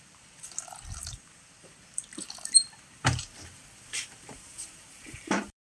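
Water poured from a plastic jerrycan into a metal mixing bowl, followed by a scatter of knocks and clicks as the jerrycan is handled; the loudest is a sharp click about two and a half seconds in with a knock right after it.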